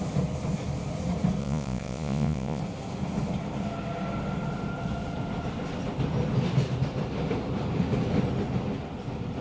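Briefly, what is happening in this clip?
Inside a Kawasaki Nippon Sharyo C751B metro car running at speed: wheel-on-rail rumble and clickety-clack with several motor whine tones that drift in pitch, and a few sharp knocks.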